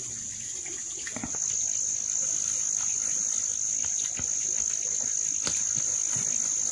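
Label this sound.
insects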